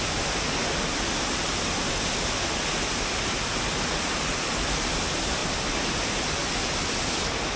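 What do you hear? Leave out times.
Mountain waterfall rushing in a steady, unbroken roar of falling water.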